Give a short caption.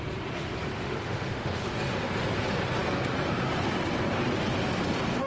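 Class 752 diesel locomotive, with its ČKD six-cylinder engine, passing close by at the head of a freight train.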